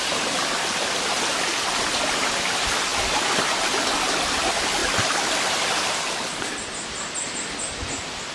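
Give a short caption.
Kluczwoda stream water rushing over stones, a steady hiss that slowly grows louder.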